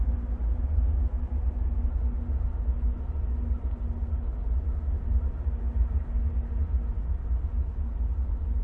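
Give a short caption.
Freight train rolling by with a steady, heavy low rumble.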